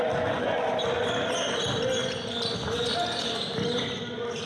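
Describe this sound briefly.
A basketball bouncing on a gym floor during play, with indistinct voices of players and spectators echoing in the hall and a steady hum underneath.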